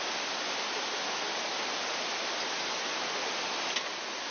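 Steady rush of a mountain stream flowing over rocks. Two light knocks cut through it, the louder one near the end as a glass beer bottle is set down on the table.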